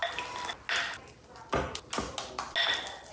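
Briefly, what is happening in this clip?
A spatula scraping and knocking against a glass mixing bowl as thick dip is scooped into a glass baking dish. It makes a string of sharp clinks and knocks, several with a short glassy ring.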